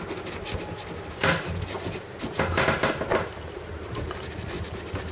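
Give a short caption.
Small Victorinox ballpoint pen writing on lined paper: faint scratching of the pen tip, with a few sharp ticks scattered through it.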